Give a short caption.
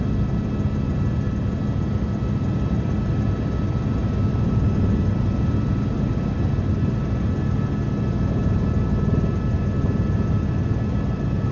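Helicopter in flight heard from on board: steady engine and rotor noise with an unchanging hum.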